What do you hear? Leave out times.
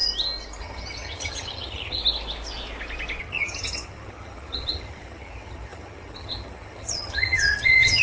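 Small birds singing and chirping outdoors.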